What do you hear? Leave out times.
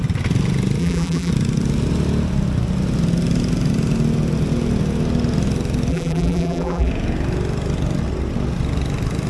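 Honda Beat scooter's small single-cylinder engine running steadily through a ride.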